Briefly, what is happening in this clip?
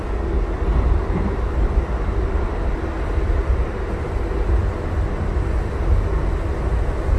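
Light rail car running, heard from inside the passenger cabin: a steady low rumble of wheels on the rails and running gear, with a few faint steady tones above it.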